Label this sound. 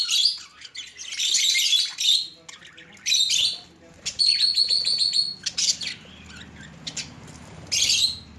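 budgerigar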